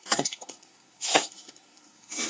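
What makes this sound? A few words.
plastic wrapping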